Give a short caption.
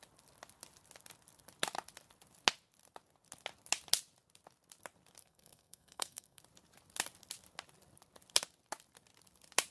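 Fire crackling, with irregular sharp snaps and pops.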